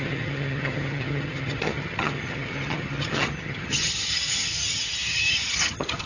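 A Makita cordless circular saw cutting through a length of timber, a loud high whine of about two seconds starting about four seconds in and cutting off suddenly. Before it come a few knocks and clatters of timber being handled.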